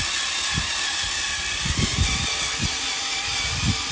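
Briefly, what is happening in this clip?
Radio-controlled model John Deere tractor's small electric drive motor and gearbox whining steadily as it pulls a wooden plank leveller through sand, with scattered low thumps.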